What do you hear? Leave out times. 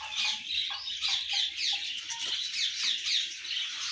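A yard of domestic turkeys and chickens with other birds calling: a dense, continuous chatter of high chirps and squawks.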